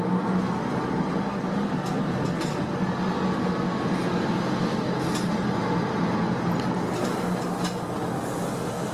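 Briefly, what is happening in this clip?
Heuliez GX417 city bus heard from inside the passenger cabin while driving: a steady engine drone over road noise, with occasional sharp clicks from the cabin.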